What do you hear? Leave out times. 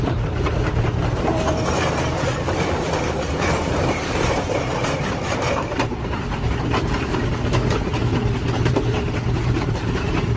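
Diesel train running along the track, heard from the front of the train: a steady low engine drone under running and wheel noise, with scattered clacks from the wheels on the rails.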